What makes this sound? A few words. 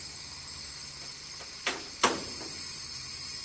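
rivet gun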